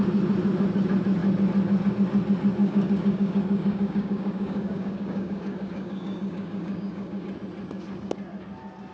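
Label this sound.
diesel locomotive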